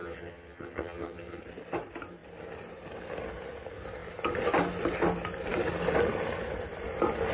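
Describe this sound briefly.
Beef with onion and tomato sizzling in a pressure cooker pot while a wooden spatula stirs in ground pepper and turmeric; the meat is cooking in the juices it has started to release. The sizzle is steady.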